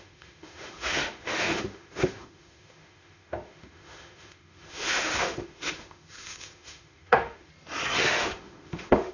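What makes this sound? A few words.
hand plane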